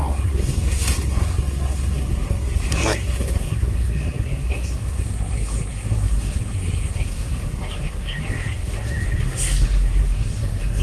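Outdoor night ambience: many small, faint chirps of small animals scattered over a low steady rumble. A few short clicks come through now and then.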